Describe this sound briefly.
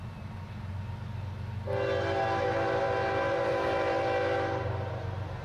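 Diesel locomotive passing close, blowing a multi-chime air horn in four blasts: long, long, short, long. That is the standard grade-crossing signal. Under the horn are a steady low engine rumble and wheel clatter on the rails.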